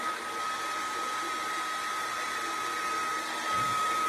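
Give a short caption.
Hair dryer running steadily: a constant rushing blow with a steady high-pitched whine.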